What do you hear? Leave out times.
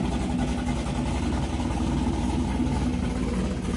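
1998 C5 Corvette's LS1 V8, fitted with a big Tick Performance stage 2 cam and not yet tuned, idling steadily.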